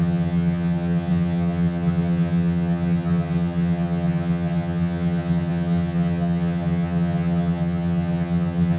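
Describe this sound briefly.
Hamilton Beach microwave oven running mid-cycle: a steady low hum that does not change.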